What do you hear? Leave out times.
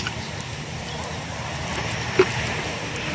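Hands sloshing and groping in shallow muddy water.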